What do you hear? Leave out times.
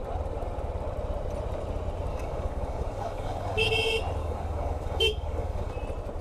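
125 cc Honda motorcycle running steadily at low speed, its engine and wind noise rumbling heavily.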